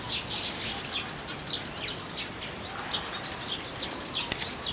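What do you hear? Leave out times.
Outdoor ambience of birds chirping over a steady background hiss.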